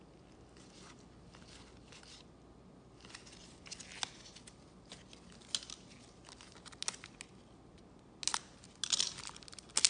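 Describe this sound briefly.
A trading-card pack wrapper crinkling and tearing as it is slit open with a box cutter and pulled apart. The crackling comes in two bouts.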